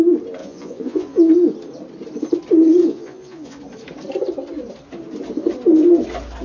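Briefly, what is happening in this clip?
Racing pigeons cooing again and again.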